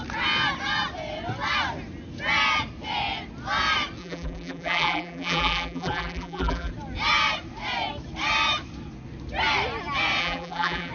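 A cheerleading squad shouting a chanted cheer in unison: short shouted calls in a steady rhythm, about two a second, in repeating phrases.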